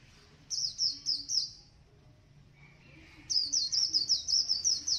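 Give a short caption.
A caged white-eye singing in fast, high twittering phrases. There are two short bursts of a few notes.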